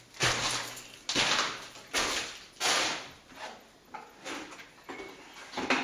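Repeated scraping strokes of a plasterer's trowel working through cornice cement, roughly one a second, the stronger ones in the first half and weaker ones after.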